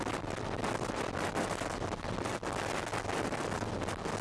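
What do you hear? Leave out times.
Deccan Queen passenger train running at about 105 km/h, heard from beside a coach window: a loud, steady rush of wind on the microphone over the rumble of the coach's wheels on the rails.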